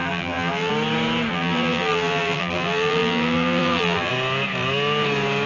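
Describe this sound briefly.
Petrol brush cutter (line trimmer) engine running near full throttle while cutting tall grass.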